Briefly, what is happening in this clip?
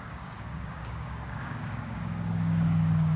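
Steady low rumble of a vehicle engine.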